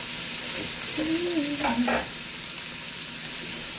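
Sliced onions, bell peppers, carrots and okra sautéing in hot oil in an aluminium pot, stirred with a spatula: a steady frying sizzle, with two sharp knocks about two seconds in.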